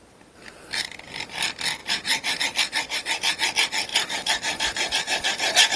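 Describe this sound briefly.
Hacksaw with a fresh blade sawing back and forth across a broken steel stud seized in the turret ring of a Brunswick A2 pinsetter, cutting a slot so the stud can be unscrewed.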